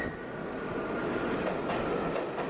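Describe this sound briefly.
A four-car set of R46 New York City subway cars running through an underground station without stopping, making a loud, steady rumble on the rails.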